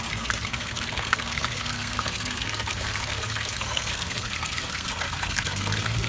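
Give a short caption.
Water spraying and splashing in a plastic tub as a pug wades in it: a steady rush of water.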